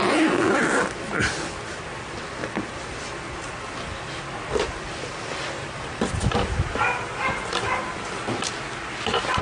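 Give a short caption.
Zipper on an Acura RSX seat's fabric back cover being pulled open with a toothpick through its pull.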